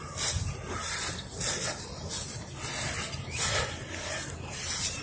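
Footsteps swishing through grass at a walking pace, about one and a half steps a second, with a couple of short high chirps in the background.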